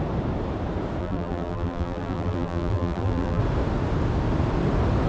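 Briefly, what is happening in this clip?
Steady wind noise on the microphone, an even rush heaviest in the low end.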